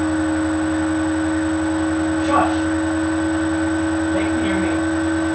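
Steady electrical hum of a running computer, several fixed tones held without change. A brief faint voice-like sound comes about two and a half seconds in.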